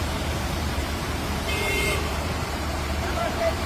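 Steady rushing noise of rain and floodwater on a flooded city street, with a short car horn toot about halfway through, lasting about half a second.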